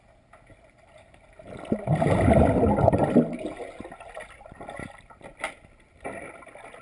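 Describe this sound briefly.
Muffled underwater pool sound picked up by a submerged camera: water gurgling and sloshing.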